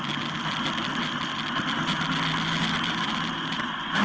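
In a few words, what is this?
race car engine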